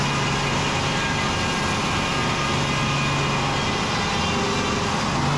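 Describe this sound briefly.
Sawmill running while it saws a pine log: a steady engine drone under the sawing.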